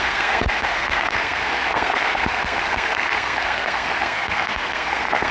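Soft, steady hiss with irregular crackling clicks scattered through it, and one louder pop about half a second in.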